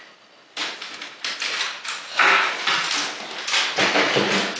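Large plastic Samurai Gigazord toy being lifted off a tabletop and moved aside. From about a second in there is a string of irregular plastic knocks, rattles and scrapes, the loudest about two and a half seconds in.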